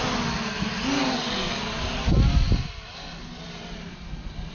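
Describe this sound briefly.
MJX Bugs 3 quadcopter's brushless motors and propellers buzzing in flight, the pitch rising and falling as the throttle changes. Wind buffets the microphone, with a couple of short gusts.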